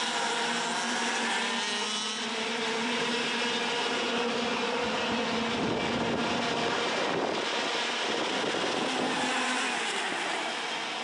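Several Mini-class racing kart engines at high revs, their notes overlapping and gliding up and down in pitch as the karts run past in a pack.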